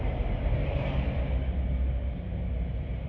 Tamsui, New Taipei City - Guandu Bridge
Guandu Bridge, Contact microphone fixed on the road surface of the bridge, Zoom H4n+Contact Mic.